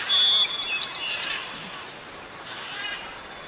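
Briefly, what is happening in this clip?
Several wild birds calling: scattered sharp chirps, short curving whistles and a couple of quick rattling trills, over a steady background hiss.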